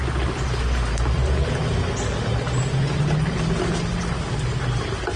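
Steady low outdoor rumble, with two sharp ticks, one just over half a second in and another near the end.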